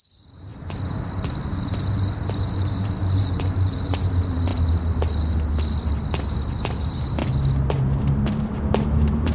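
A cricket trilling steadily in a fine pulsing chirp, which stops about seven and a half seconds in, over a low hum. Sharp ticks come about twice a second and grow quicker near the end.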